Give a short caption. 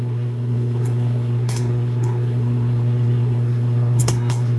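Steady low mechanical hum of a kitchen appliance motor running throughout.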